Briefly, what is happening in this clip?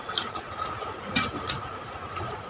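People eating rice and chicken curry with their hands: scattered wet clicks and smacks of chewing and of fingers working the rice.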